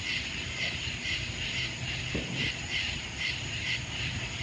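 Night insects chirping in a steady rhythm, about two to three pulses a second.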